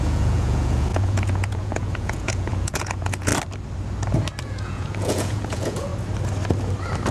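A plastic noodle bag crinkling and crackling as it is torn open and pulled apart by hand, with a few louder rips. A steady low hum runs underneath.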